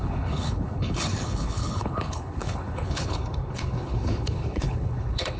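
Light rustling and scraping with a few sharp, irregular clicks over a low steady rumble: handling noise as a handheld camera is moved around a car's engine bay.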